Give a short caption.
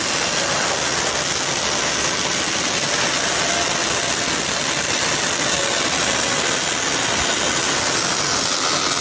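The welding arc of a PM400F welding machine burning along a metal seam, giving a steady hiss.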